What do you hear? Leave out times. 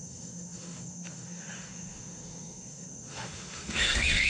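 A hooked bass being fought and reeled in on a spinning rod beside a kayak: a quiet stretch.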